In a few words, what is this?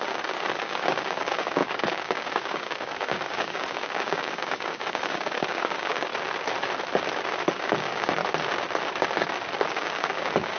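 rain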